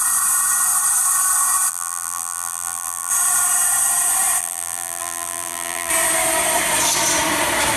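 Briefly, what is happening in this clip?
Alstom Citadis Spirit light rail train arriving at a station platform and braking. Its electric drive gives a whine in several tones that fall steadily in pitch as it slows, over the rumble of wheels on rails.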